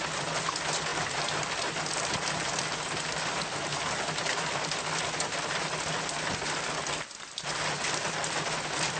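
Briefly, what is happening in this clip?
Steady rain, with water running off the roof and dripping.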